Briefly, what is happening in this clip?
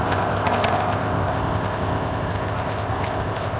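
Steady in-cab drone of a Ford F-250 Super Duty diesel pickup under way: a constant low engine hum over tyre and road noise, with a few faint crackles.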